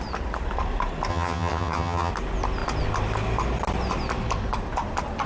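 Ponies' hooves clip-clopping at a walk on a tarmac road: an even, quick run of hoofbeats, about four or five a second.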